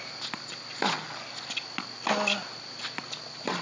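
Tennis ball being struck by rackets and bouncing on a hard court during a rally: sharp pops about a second apart, the loudest a little over two seconds in, some with a short ring.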